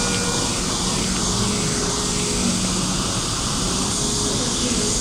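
Steady machine hiss with a faint low hum, the background noise of neonatal hospital equipment around a premature baby on a nasal breathing tube.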